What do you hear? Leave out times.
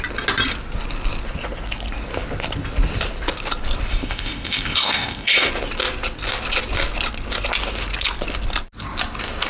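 Close-miked eating: irregular crunchy bites of fried cauliflower pakoras and wet chewing of masala noodles, with now and then a brief ringing scrape of a fork on a steel plate.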